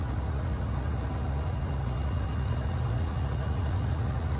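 Semi truck's diesel engine and road noise heard inside the cab while driving: a loud, steady low drone.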